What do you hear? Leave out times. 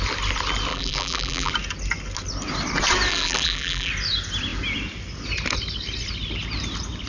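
Background birdsong of many short chirps and twitters, with three sharp clicks.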